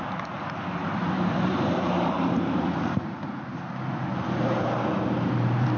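Steady road-traffic noise, with a low engine hum that comes and goes and a few faint ticks.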